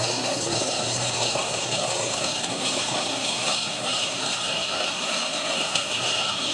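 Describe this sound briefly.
Homemade wood lathe running with a steady motor hum while a hand-held turning tool cuts the outside of a spinning wooden bowl blank, a rough continuous hiss of shavings peeling off. The cutting sound shifts a few times as the tool moves across the bowl.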